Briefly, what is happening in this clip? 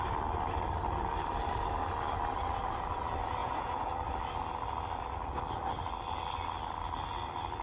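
1/10-scale RC Willys jeep running across grass with a steady humming whine.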